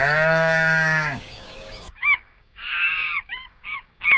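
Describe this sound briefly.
A sequence of animal calls.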